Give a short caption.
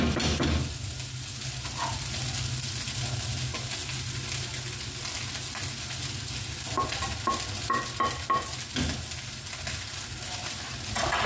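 Egg sizzling in a nonstick wok, stirred and scraped with a wooden spatula.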